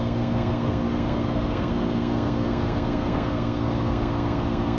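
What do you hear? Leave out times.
Motorcycle engine running at a steady cruising speed, its note holding even apart from a few brief wavers.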